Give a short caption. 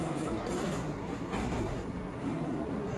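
Moscow metro train heard from inside the car as it pulls away and accelerates.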